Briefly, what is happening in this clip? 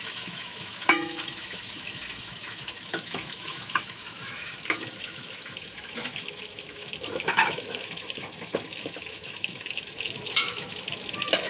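Metal spoon scraping and knocking against an aluminium cooking pot and a steel serving bowl as fried chicken pieces are served out. The scattered clinks and knocks come over a steady hiss.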